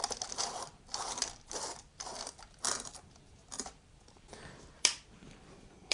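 LED bulbs being screwed into a softbox's four-socket plastic lamp holder: repeated scraping and rattling. Then two sharp clicks near the end as the lamps are switched on.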